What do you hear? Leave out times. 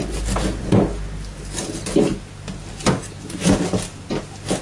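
A kitchen knife slices a fillet off a mejina (largescale blackfish) on a plastic cutting board. There are scattered knocks and scrapes from the blade and from the fish being handled.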